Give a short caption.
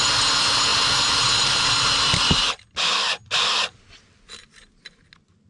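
Cordless drill driving a screw into a stainless steel chimney pipe.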